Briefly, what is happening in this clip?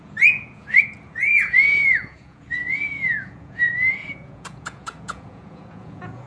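Indian ringneck parakeet whistling a run of about eight short, clear notes, each rising and falling.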